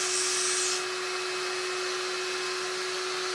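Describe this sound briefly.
Shop vac running steadily, drawing air through a Dremel VRT1 vacuum-powered rotary tool that has a sanding drum fitted.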